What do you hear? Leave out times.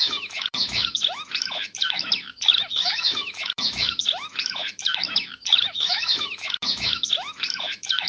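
Cut-throat finch singing: a continuous dense run of high chirps and twitters.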